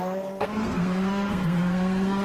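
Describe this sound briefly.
Turbocharged rally car engine revved hard, its pitch climbing and dropping again and again through gear changes and throttle lifts, with tyre squeal as the car slides.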